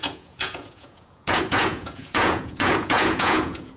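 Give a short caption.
Light scattered knocks and taps.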